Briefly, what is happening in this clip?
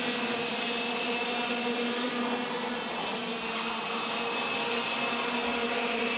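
Several racing karts' two-stroke engines running at high revs together, a steady high-pitched engine whine with several held tones as the pack circulates.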